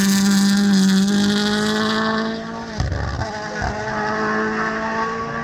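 Toyota GR Yaris Rally1 WRC car's turbocharged 1.6-litre four-cylinder engine running hard as the car passes at speed, its note fading away. There is a brief break with a crack in the engine note about three seconds in, then the note carries on at a steady pitch.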